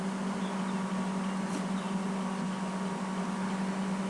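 Steady low hum with an even background hiss: room tone with no other distinct sound.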